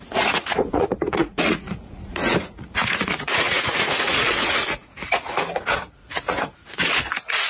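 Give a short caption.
Close-up handling sounds of household items in quick succession: dense clicks, taps, scrapes and crinkling, broken by many short pauses.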